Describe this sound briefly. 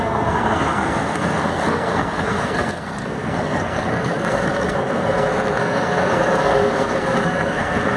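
Tractor engine running under load, driving a Skotee Guarai III stone crusher that grinds through soil and stones. A steady machine drone with a low engine hum.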